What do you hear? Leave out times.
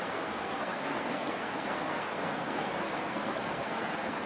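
Mountain stream rushing and splashing over rocks in a shallow rapid: a steady, even water noise.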